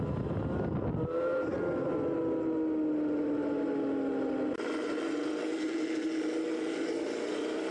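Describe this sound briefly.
CZEM Drill One Evo electric dirt bike's motor whining, its pitch gliding up and down as the bike speeds up and slows, over wind and tyre noise. The sound changes abruptly several times.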